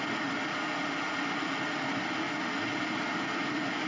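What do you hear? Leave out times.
Sovol Zero 3D printer running a fast print.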